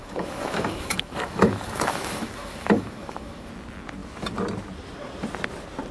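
Irregular light knocks and clicks in a small fishing boat, a few of them dull thumps, over faint background hiss.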